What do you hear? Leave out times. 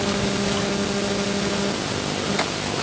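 Steady rain hiss.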